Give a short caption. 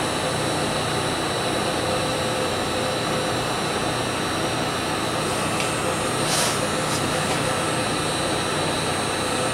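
Black & Decker heat gun running on its low setting, a steady blowing-air and fan noise with a thin steady whine, as hot air is played over a circuit board to melt the solder.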